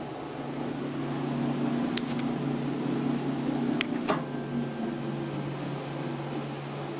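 A 60-quart Hobart commercial mixer running, its motor giving a steady hum as the beater turns in the bowl. A few sharp metallic clicks come in two groups, about two and four seconds in.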